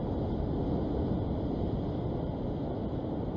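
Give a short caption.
Steady low rumble of wind on the microphone, mixed with the wash of surf on a rock shelf.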